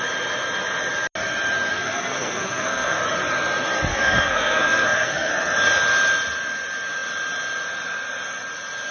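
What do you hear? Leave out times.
Handheld hair dryer blowing steadily with a high whine, drying water-washed graphics card circuit boards.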